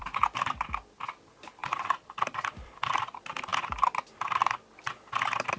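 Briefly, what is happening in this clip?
Typing on a computer keyboard: quick runs of keystrokes with short pauses between them.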